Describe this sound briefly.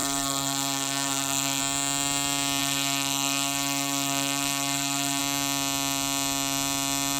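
E.D. Bee Mk. 2 1 cc two-stroke model diesel engine running steadily on a test stand with an 8x4 propeller, holding a constant high speed with an even buzz. It is being run rich and under-compressed because its piston and liner fit is still very tight.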